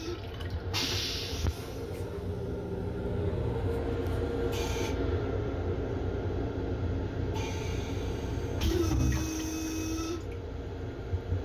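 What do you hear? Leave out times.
Long Island Rail Road M7 railcar toilet flushing in several bursts of rushing water and suction, each with a steady motor hum, over the constant rumble of the moving train. A few sharp clacks of the toilet fittings come before the flush.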